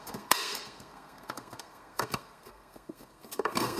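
Thin single-wall ABS 3D-printed vase handled in the hands: scattered sharp clicks and crackles of the thin plastic wall flexing under the fingers, with a quick cluster of them near the end.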